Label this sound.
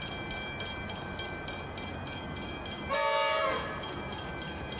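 train horn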